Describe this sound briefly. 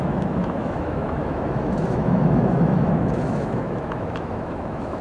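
Boeing 767 jet engines at taxi power.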